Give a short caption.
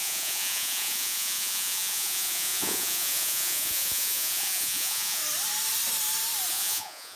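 Handheld angle grinder working against a car's steel underbody: a steady grinding whose pitch wavers as the tool is pressed into the metal.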